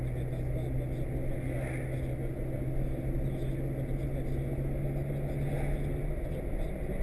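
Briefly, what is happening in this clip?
Car interior while driving: steady engine and road noise.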